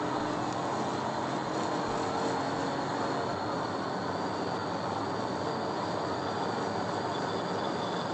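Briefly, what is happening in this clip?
Steady wind, road and engine noise inside a police patrol car running flat out, growing slightly louder as it accelerates to about 140 mph.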